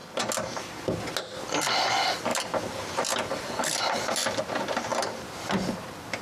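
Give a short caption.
Hand ratchet clicking in several short runs, loosening the rear strut top mount nuts of a BMW E30.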